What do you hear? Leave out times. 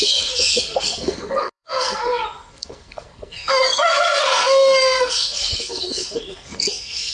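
Roosters crowing several times in long, drawn-out crows, with shorter clucking calls in between.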